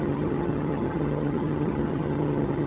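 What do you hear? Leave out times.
Interior running sound of a Hitachi-built Disney Resort Line Series 10 (Type-X) rubber-tyred straddle monorail car underway.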